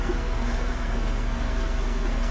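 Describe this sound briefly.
New Holland 4030 tractor's diesel engine running steadily under load, heard from inside the cab, while it pulls a wheel hay rake through cut hay.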